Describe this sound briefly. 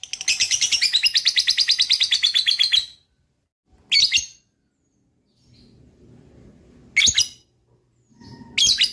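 Lovebird singing its long chattering 'ngekek'.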